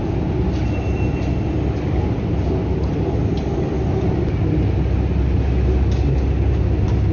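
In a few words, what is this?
station ambience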